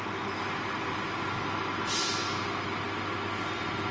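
Steady machine hum of an automated solar panel production line's conveyors and equipment, with one short hiss of compressed air about two seconds in, as from a pneumatic valve venting.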